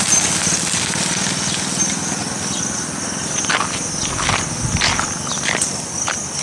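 Steady high calling of insects, with a faint low hum of a distant motorcycle engine that fades out around the middle. A few short clicks and shuffles close by between about three and a half and five and a half seconds in.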